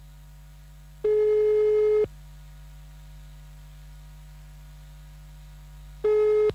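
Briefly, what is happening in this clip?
Telephone ringback tone.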